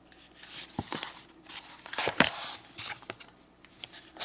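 Small cardboard product boxes being handled on a table and their lids flipped open: scattered taps, scrapes and rustles, with the loudest knock about two seconds in.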